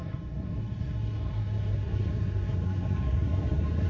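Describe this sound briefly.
Ford Mustang convertible's engine running with a low, steady rumble as the car drives slowly past.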